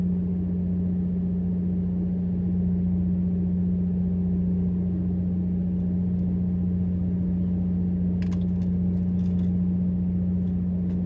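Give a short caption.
Fishing boat's engine running with a steady, loud low hum.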